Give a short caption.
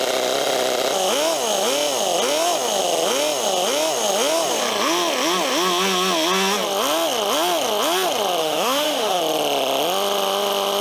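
Toyan FS-L400 14 cc four-cylinder four-stroke nitro model engine running.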